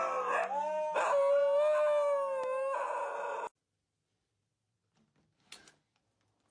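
Husky howling, one long drawn-out howl that wavers gently in pitch and cuts off suddenly about three and a half seconds in.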